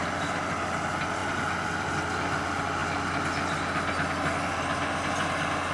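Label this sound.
excavator engine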